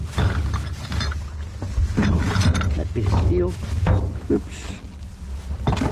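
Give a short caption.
Plastic bag rustling and glass bottles clinking as salvaged bottles are packed into the bag, with irregular handling knocks throughout.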